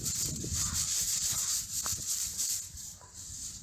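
Small tools scraping and scratching into damp packed sand as a sand sculpture is carved, in a quick, uneven run of rough strokes that eases somewhat after about three seconds.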